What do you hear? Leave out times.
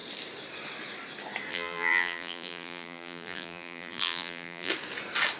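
Fingers picking apart a crisp-fried hilsa fish by hand, with scattered small crackles and clicks from the skin and bones, mixed with chewing.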